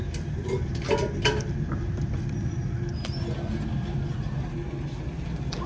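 Electric churning machine running steadily as it churns yogurt into lassi: a constant motor hum with a few light knocks in the first second and a half.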